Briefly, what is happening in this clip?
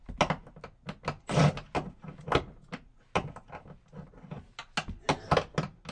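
A ratchet working a seat-mounting bolt: rapid, irregular clicking and small metal knocks.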